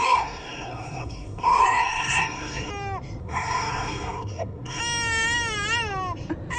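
Infant crying in long drawn-out cries, about five in a row with short breaths between, each cry rising and then falling in pitch.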